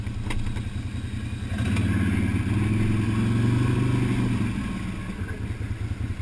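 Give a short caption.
Can-Am Outlander 650 XT's V-twin engine puttering along quietly at low speed.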